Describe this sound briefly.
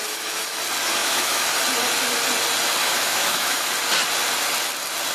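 Electric angle grinder working sheet steel: a steady harsh grinding hiss over a motor whine that sags and recovers several times as the metal is pressed to the disc.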